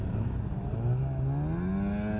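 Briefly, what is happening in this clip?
Several snowmobile engines running at once.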